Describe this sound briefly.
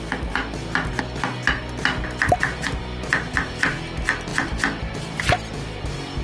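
Kitchen knife chopping perilla leaves, carrot and sea snails on a wooden cutting board.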